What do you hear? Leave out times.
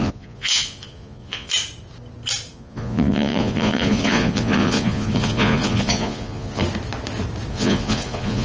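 Steel tool parts clinking and scraping as a toothed cutter is handled and fitted onto a head tube reamer and facer handle on its threaded rod.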